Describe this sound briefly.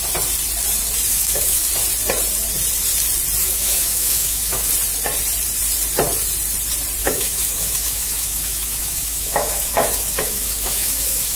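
Sliced onions sizzling steadily in hot oil in a frying pan.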